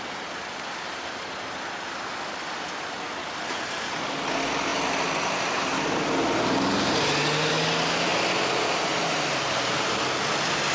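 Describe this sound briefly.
Dense, slow-moving city road traffic: car, van and bus engines idling and creeping along.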